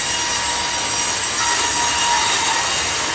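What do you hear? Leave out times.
Homemade band sawmill running, its blade cutting lengthwise through a large teak log with a steady rasping whine.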